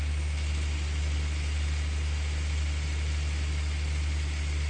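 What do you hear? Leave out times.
Diesel engine of a stationary passenger train idling steadily, a deep unchanging drone with a faint higher hum above it.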